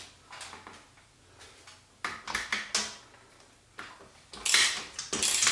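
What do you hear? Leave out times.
Ratchet socket wrench clicking in quick strokes as it tightens a mounting bolt through a steel ceiling bracket.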